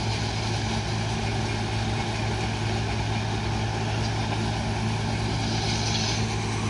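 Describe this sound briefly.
Steady drone of a John Deere tractor engine running at constant speed under load, driving a Punni back-to-back multi-crop thresher, with the thresher's whirring mixed in.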